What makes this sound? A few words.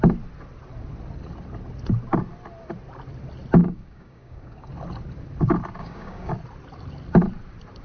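canoe paddling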